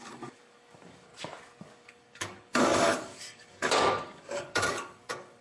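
Metal gas burner assembly of a Lennox WhisperHeat G20 furnace being handled: a series of knocks, clanks and scrapes, sparse at first and coming thick over the last three seconds, the loudest about two and a half and three and a half seconds in.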